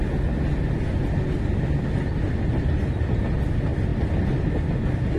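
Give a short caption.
Freight train of new BOXNHL open-top wagons rolling past, its wheels giving a steady rumble on the rails. A faint steady high tone runs above the rumble.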